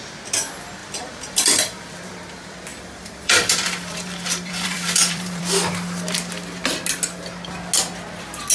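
Clothes hangers clicking and clinking against metal display rails and hooks as garments are hung up and sorted. About a dozen sharp knocks come at irregular moments, the loudest about three seconds in, over a steady low hum.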